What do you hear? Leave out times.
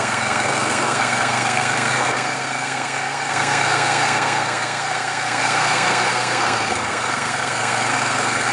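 Motorcycle engine running while the bike is ridden, heard from a camera mounted on the bike, with wind noise over the microphone.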